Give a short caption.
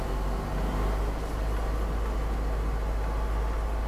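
Isuzu NPS81UHH truck's 4.8-litre 4HL1 turbo-diesel engine running steadily under load as the truck drives through thick sand in four-wheel-drive high range, a deep, even drone heard from inside the cab.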